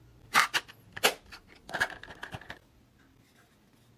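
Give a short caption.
A zippered makeup case being handled and packed: short scratchy, zipper-like bursts and light clicks and knocks as small plastic makeup cases are set inside it.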